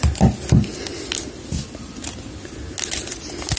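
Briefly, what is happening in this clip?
A trading-card pack wrapper being torn open and crinkled.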